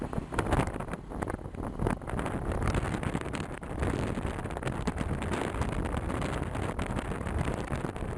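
Wind buffeting the microphone from a moving vehicle, over steady road and engine noise. It is loud and gusty throughout.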